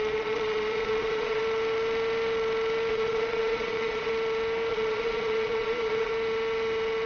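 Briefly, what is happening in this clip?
Electric motor and pusher propeller of an XUAV Skysurfer at steady cruise throttle.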